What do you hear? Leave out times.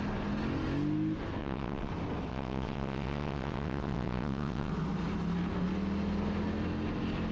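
Polaris Scrambler 1000 XP quad's engine running under way.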